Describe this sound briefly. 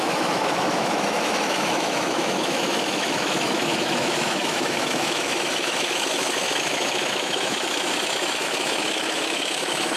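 Diesel locomotive working a train, heard from an open carriage window, its engine running steadily under wheel-on-rail noise and wind.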